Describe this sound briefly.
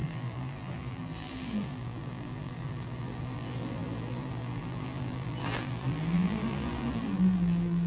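Battle Motors garbage truck running with its McNeilus rear-loader packer working.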